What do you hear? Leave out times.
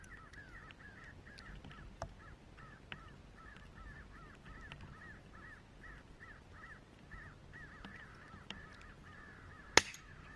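Crows cawing over and over in a dense, unbroken chorus.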